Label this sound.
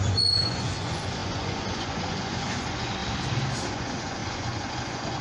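bus engine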